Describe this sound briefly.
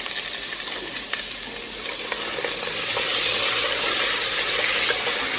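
Chopped chicken dropped into oil and sugar browned to a caramel in a steel pot, sizzling hard.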